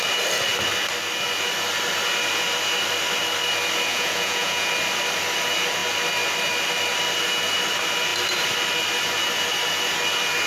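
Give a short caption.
Kitfort stand mixer whirring steadily at high speed as it whips egg whites into meringue.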